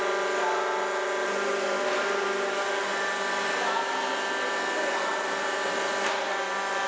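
QFT5-20 semi-automatic hydraulic concrete block machine running: a steady, loud mechanical hum made of several steady tones over a noisy wash, with a light knock about five and a half seconds in.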